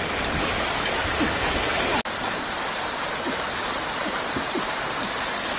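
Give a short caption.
Shallow stream rushing over rocks, a steady hiss of flowing water.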